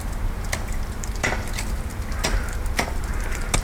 Moskau, kirgisiche Eishacker im Februar
Moscow, Russia